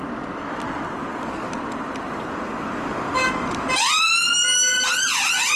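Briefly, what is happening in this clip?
Volkswagen Crafter ambulance's siren over steady road traffic.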